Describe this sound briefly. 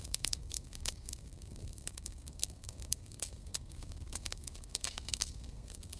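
Crackling: irregular sharp pops and clicks over a low steady rumble.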